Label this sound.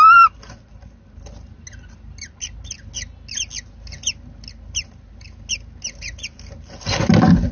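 bird chicks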